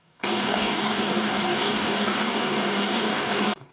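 Electric power tool motor running at a steady speed for about three seconds, starting and stopping abruptly.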